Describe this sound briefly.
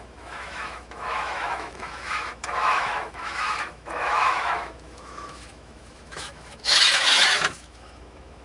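Pencil drawing lines along a steel ruler on a countertop: a series of short scratchy strokes.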